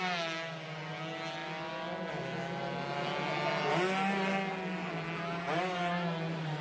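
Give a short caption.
Several racing motorcycle engines revving high, their pitch climbing and dropping again and again as they go through the gears, over a steady low engine hum.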